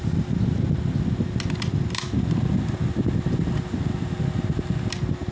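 O2 Cool 5-inch battery-powered box fan running: a steady low motor hum under a low, flickering rush of air. A few sharp clicks come about one and a half seconds in and again near the end.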